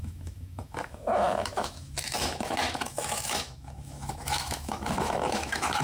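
A small cardboard blind box being opened by hand: a paper seal peeled and torn off and the cardboard flaps pulled open, with irregular rustling, crinkling and small clicks of paper and card.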